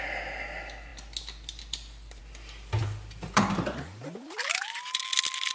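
Slip-joint pliers clicking and rattling against the metal nut at the top of a bathroom sink's pop-up drain body as it is gripped and turned loose. There is a single knock about three seconds in, then a quick run of sharp clicks in the last couple of seconds.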